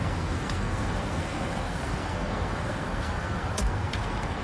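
Light clicks and a knock with a dull thump from a Graco convertible car seat being handled and settled, over a steady low rumble.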